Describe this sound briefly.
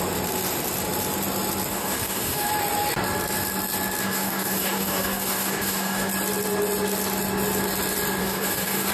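Helix flight welding machine running with a steady hum while its welding arc crackles continuously, welding a spiral screw blade onto a steel pipe.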